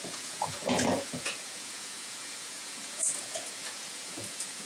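Crackling snaps and tearing of the green calyx being pulled off an eggplant's stem by hand, loudest in a short crackly cluster about a second in, with a sharp click about three seconds in and a few faint ticks after.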